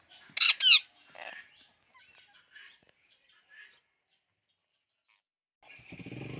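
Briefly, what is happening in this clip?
Parrots calling: short, harsh screeches and squawks with softer chirps between them.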